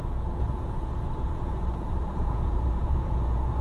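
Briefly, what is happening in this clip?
Truck engine running steadily while driving, heard from inside the cab as a constant low drone, with a faint steady whine above it.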